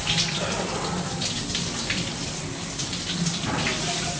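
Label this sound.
shower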